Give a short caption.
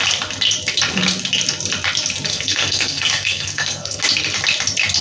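Cumin seeds sizzling and crackling in hot oil in a kadai, a steady dense crackle of tiny pops. This is the tempering (tadka) stage.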